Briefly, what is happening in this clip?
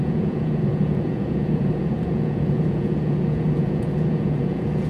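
Airliner cabin noise during taxi: a steady low drone of the engines and cabin air, with a few steady humming tones underneath.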